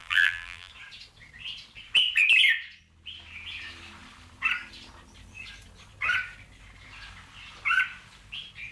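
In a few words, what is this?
bulbul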